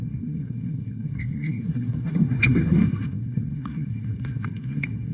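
An osprey landing on its stick nest: a burst of wing flapping and crackling of sticks about two and a half seconds in, then scattered flaps and scrapes as it settles. A few short high chirps come near the start and near the end, over a steady low rumble on the microphone.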